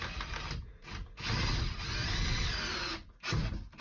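Cordless drill driving screws through wooden blocks into a copper pipe: the motor runs briefly, stops, then runs again for about two seconds with its pitch rising and falling as the trigger is worked. Two short knocks near the end.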